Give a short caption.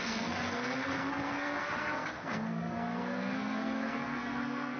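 Two drag cars, one a turbocharged Honda Civic, at full throttle down the strip, their engine pitch climbing and dropping back with each of several gear shifts as they pull away.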